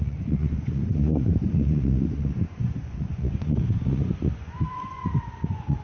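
Wind buffeting the microphone: a loud, dense low rumble with irregular gusts. About four and a half seconds in, a single long whistle-like tone comes in, falling slightly in pitch.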